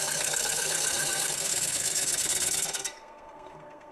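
Mini lathe cutting through a metal plate held in its three-jaw chuck: a loud, harsh, steady cutting noise that stops abruptly about three seconds in as the tool breaks through and the disc comes free, leaving only the quieter hum of the lathe, which drops away near the end.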